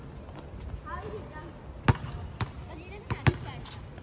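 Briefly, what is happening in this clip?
Basketballs bouncing on an outdoor hard court.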